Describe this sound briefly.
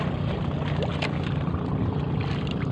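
A boat's engine running steadily, with a few short sharp knocks now and then.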